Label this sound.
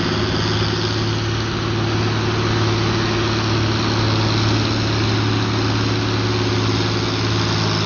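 tractor engine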